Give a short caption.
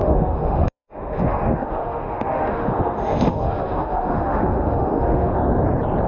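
Ocean water rushing and sloshing close against the microphone, a heavy low rumble of moving seawater with several swells of brighter splashing hiss.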